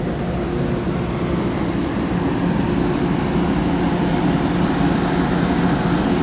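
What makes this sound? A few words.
train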